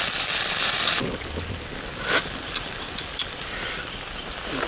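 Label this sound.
stir-frying clams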